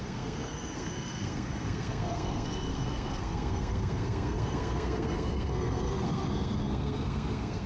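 Siemens Combino Plus light-rail tram passing close by, its electric traction drive whining in tones that slide in pitch. The sound swells to a peak around the middle and fades toward the end.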